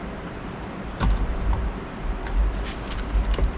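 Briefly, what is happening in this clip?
Objects being handled and set down: a few light clicks and a short rustle.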